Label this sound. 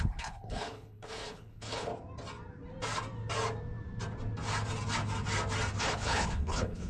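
trowel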